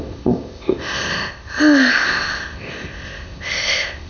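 A woman gasping in acted fright: several sharp, panicked breaths into a close microphone, one with a brief voiced catch. A few sharp knocks come in the first second.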